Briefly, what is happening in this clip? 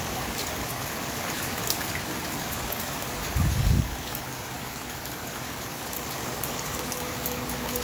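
Steady rain falling, with scattered drops tapping.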